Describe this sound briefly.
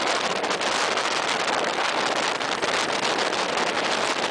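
Steady rush of wind and road noise from a moving vehicle, picked up by an onboard camera's microphone.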